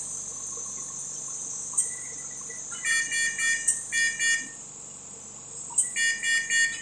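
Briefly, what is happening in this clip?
Jyoti Dhaman-III ICU ventilator sounding its alarm just after ventilation is started.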